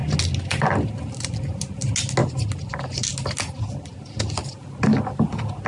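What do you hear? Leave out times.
Fresh broad bean (fava bean) pods being shelled by hand: pods split and torn open with short crisp snaps and clicks, beans dropping onto a wooden cutting board.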